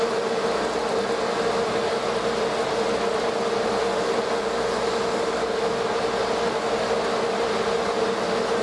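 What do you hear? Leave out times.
Steady drone of a sportfishing boat's engine running at sea, with wind and water noise on the microphone.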